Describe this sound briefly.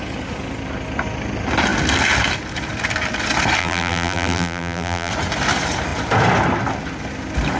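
Link-Belt 160 excavator's diesel engine running steadily.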